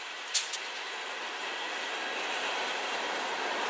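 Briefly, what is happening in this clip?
Freight train cars rolling past: a steady rumble and rattle of steel wheels on the rails.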